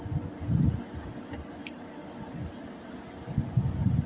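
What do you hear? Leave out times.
Steady drone of a ship's engines and machinery, with irregular low rumbling gusts over it.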